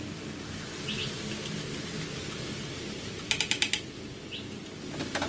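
Sugar syrup bubbling at the boil in an aluminium pot on a gas burner, a steady hiss. A few short bird chirps come through it, and a quick run of about five sharp clicks sounds about halfway, followed by a couple of knocks.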